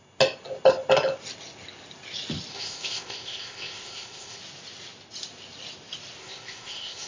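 Aphogee protein treatment bubbling and crackling like soap suds as gloved fingers work it through the hair, a fine fizzing hiss full of small ticks. A few sharp knocks come about half a second in.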